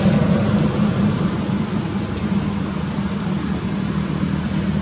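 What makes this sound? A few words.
vehicle engine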